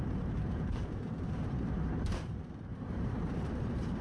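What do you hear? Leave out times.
Boeing 747-400 on its takeoff roll heard from the cabin right under the nose: a loud steady rumble with the nose wheels bumping over the runway.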